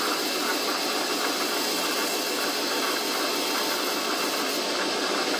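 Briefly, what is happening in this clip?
Metal lathe running while its tool cuts a chamber into the face of a brass workpiece, a steady machining noise of motor and cutting that holds even throughout.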